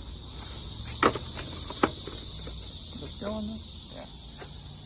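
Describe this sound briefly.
Cicadas buzzing in a steady, high-pitched chorus.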